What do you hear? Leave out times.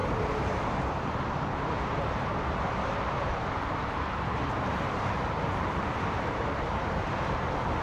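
Airliner jet engines heard across an airfield: a steady rumble and hiss with a faint whine on top, without any clear build-up or peak.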